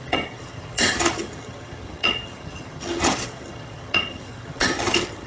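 Plastic spoon scooping sugar out of a glass jar into a small glass cup: about six short knocks and scrapes against the glass, spread over the few seconds, a couple of them with a brief glassy ring.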